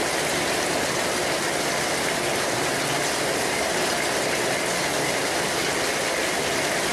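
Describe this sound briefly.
Kinetic sand being crumbled and squeezed by hand and cut with a metal star-shaped cutter: a steady, dense gritty crackle without a break.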